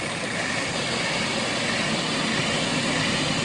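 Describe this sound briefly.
Full-metal radio-controlled Tiger tank model driving across grass.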